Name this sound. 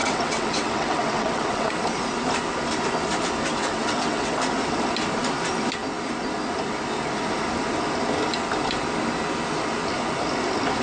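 3D printer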